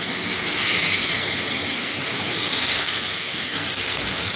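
Chopped onion frying in melted butter with carom seeds in a pan, giving a steady sizzling hiss.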